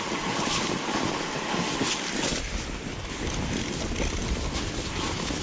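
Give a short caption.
Mountain bike rolling down a packed-snow track: a steady rush of the tyres over the snow, with many small clicks and rattles from the bike.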